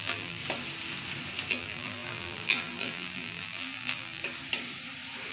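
Chopped onion and garlic sizzling in hot oil in a metal wok as they are sautéed, with a steady hiss and sharp clicks and scrapes of the stirring utensil against the pan every second or so.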